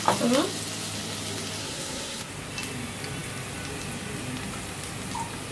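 Chopped onions sizzling in oil in a nonstick frying pan, a steady even hiss of onions browning. A few strokes of a wooden spatula stirring them are heard in the first moment, then only the sizzle.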